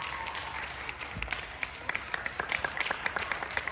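A small group of children applauding with many quick hand claps, which grow louder and denser about halfway through.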